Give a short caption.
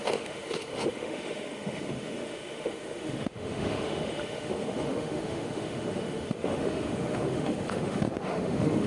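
Wind buffeting the camera microphone on a boat out on choppy water, with scattered sharp pops and cracks through the rumble.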